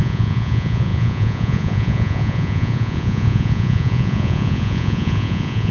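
A steady low rumble with a faint high steady whine above it.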